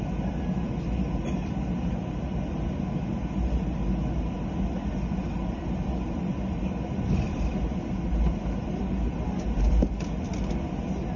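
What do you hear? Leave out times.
Steady low rumble in a passenger aircraft's cabin as it taxis onto the runway before take-off.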